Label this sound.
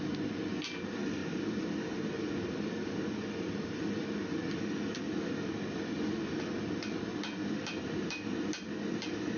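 hammer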